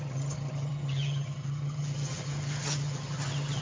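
Outdoor ambience: a steady low hum, a few faint bird chirps and a single sharp tap about three seconds in.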